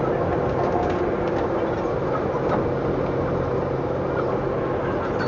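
Running noise of a Chiba Urban Monorail suspended, rubber-tyred monorail car, heard from inside the front cab: a steady, even rushing noise with a faint low hum and occasional small clicks.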